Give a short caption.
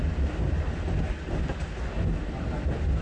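Hong Kong Peak Tram, a cable-hauled funicular car, running on its track: a steady low rumble with scattered short knocks.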